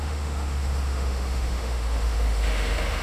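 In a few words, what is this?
rumble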